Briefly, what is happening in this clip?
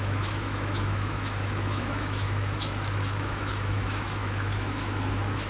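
Wet, squishy patting and squeezing of minced-meat kebab mixture by bare hands as it is pressed onto a skewer.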